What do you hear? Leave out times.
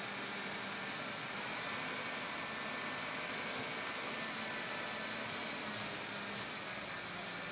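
Diesel engine of a 50-tonne truck crane running under load as it hoists a heavy cable drum, its pitch rising and falling with the throttle. A steady high-pitched hiss sits over it throughout.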